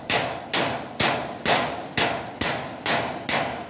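Hammer blows in a steady rhythm of about two a second, around ten strokes, each ringing out briefly; they stop near the end.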